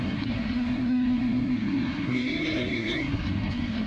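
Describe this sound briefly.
Heavy rain falling on a vehicle's roof and windscreen, heard from inside the cabin, over the steady hum of its engine.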